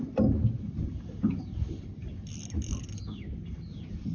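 A sharp knock about half a second in, then the faint mechanical clicking and short buzzes of a fishing reel being wound against a hooked fish.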